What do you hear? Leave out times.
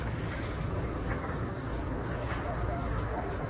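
Insects chirring in one continuous, steady high-pitched drone over a low rumble, with a few faint rustles and taps.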